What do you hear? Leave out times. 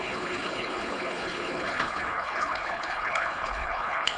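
Import metal lathe running steadily during a threading pass, its motor and gears giving a constant hum with a few steady tones.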